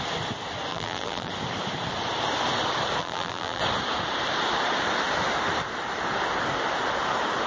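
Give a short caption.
Steady rush of shallow river water running over stones.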